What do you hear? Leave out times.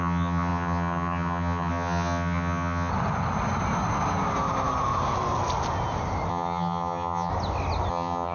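Distant electric motor and propeller of a Durafly EFXtra RC plane in flight: a thin, high whine that rises slightly.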